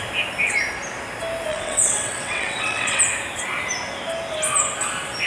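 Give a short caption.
Several birds chirping and calling: many short, high whistled notes, a number of them sweeping downward, over a faint steady hiss.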